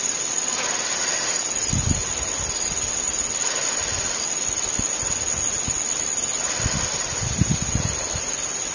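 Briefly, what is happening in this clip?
Steady, high-pitched drone of insects in the surrounding vegetation, holding one even pitch throughout.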